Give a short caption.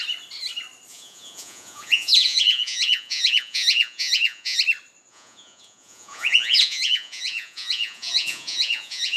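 Cockatiels calling in repeated bursts of rapid, high chirping notes.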